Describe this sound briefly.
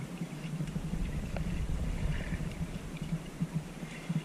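Muffled underwater noise picked up by a camera held below the surface: a low rumble with an uneven pulsing and a few sharp ticks.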